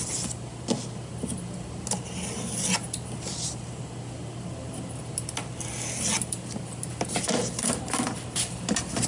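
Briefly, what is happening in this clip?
A potter's knife scraping through a soft clay slab as it is drawn along a steel straightedge, in several short strokes, with sharp taps and clicks of the metal straightedge and knife against the work table.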